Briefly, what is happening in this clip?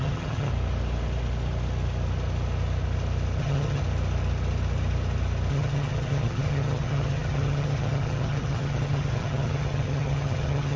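Heavy diesel engine running steadily, heard from inside a vehicle cab. It grows louder.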